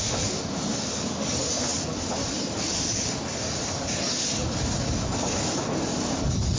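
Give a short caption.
Narrow-gauge steam locomotive hauling a train away from a station, heard from a carriage.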